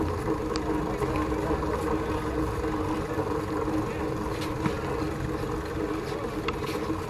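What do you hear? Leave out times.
Ambience of a busy walkway.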